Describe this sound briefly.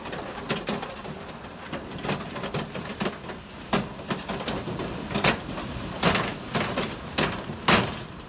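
Heavy machinery at work: two long spells of rapid, irregular knocking and clattering, with a steady low engine tone showing through in the quieter stretch between them.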